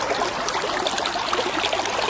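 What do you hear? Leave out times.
Steady running, trickling water: an even splashing hiss with many small crackles.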